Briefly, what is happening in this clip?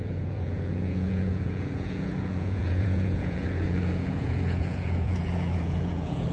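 An engine running steadily with a low, even hum that wavers slightly in pitch.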